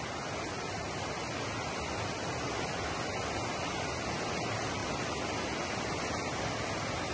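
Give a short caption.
Whitewater river rapids rushing over rocks.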